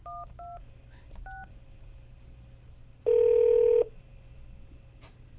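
Touch-tone telephone dialing: four short two-note keypad beeps in the first second and a half, then a single ringing tone on the line a little over three seconds in, lasting under a second, as the call goes through.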